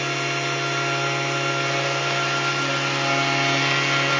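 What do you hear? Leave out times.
Spindle motor of a 3018Pro desktop CNC mill running with a steady hum while a V-bit mills isolation grooves into a copper-clad circuit board.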